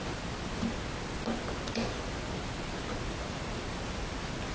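A few light clicks and handling noises as small plastic cable-retainer pieces are pressed into place over a ribbon cable, the loudest click about two seconds in.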